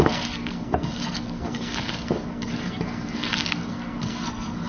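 Gloved hands tossing and squeezing sliced vegetables in a glass mixing bowl: irregular wet rustling and crunching of the pieces, with a sharp knock against the bowl just after the start and a smaller one a second in, over a faint steady hum.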